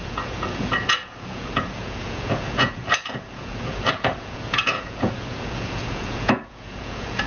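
Irregular clicks and knocks of a resin vat being lined up and fastened onto an Anycubic Photon M7 resin 3D printer, over a steady low hum.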